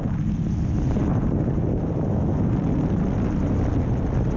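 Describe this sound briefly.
Magni gyroplane's engine and pusher propeller running steadily in flight, a constant loud drone heard from the cockpit.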